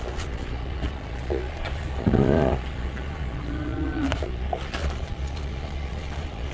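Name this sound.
calf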